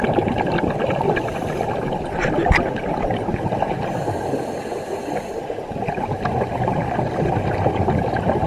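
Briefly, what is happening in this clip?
Scuba diver breathing through a regulator underwater.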